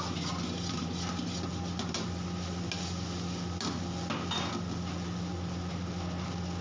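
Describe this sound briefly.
Steel ladle scraping and clinking against a wok as noodles are stir-fried and tossed, in many irregular strokes, over a steady low hum.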